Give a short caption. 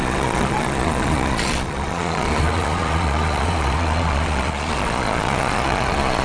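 Scania diesel engine of a Marcopolo Paradiso 1800 DD G6 double-decker coach running as the coach moves slowly off.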